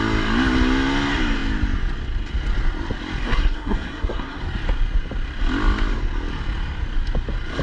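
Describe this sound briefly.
Off-road enduro motorcycle engine revving up and easing off again and again as it is ridden over a rough dirt trail, with the bike clattering and knocking over the bumps.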